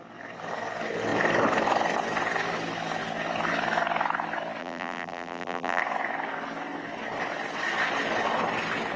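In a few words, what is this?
helicopter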